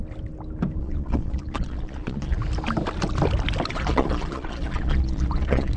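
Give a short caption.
Water splashing and slapping at a fishing kayak's side, with short knocks and clatter as a freshly caught kahawai is handled on board, over a low rumble of wind on the microphone.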